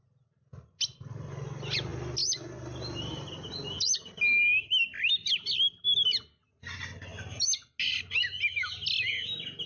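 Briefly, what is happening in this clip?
Female Oriental magpie-robin (kacer) calling in bursts of quick chirps and short whistled phrases, with brief pauses between them. These are the calls of a female in breeding condition, used as a lure to draw an answer from males.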